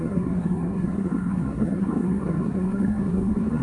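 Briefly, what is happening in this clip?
Steady roar of an Airbus airliner in flight: its engines and the airflow heard from inside the passenger cabin, even and unbroken.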